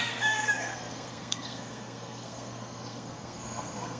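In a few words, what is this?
rooster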